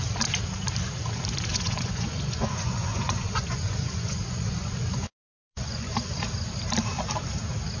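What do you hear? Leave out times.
Outdoor ambience: a steady low rumble, with a faint high insect drone pulsing evenly and a few small clicks.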